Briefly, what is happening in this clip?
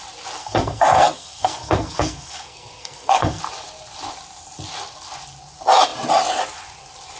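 A spoon stirring thick beetroot halwa in a frying pan, with irregular scrapes and knocks against the pan over the faint sizzle of ghee.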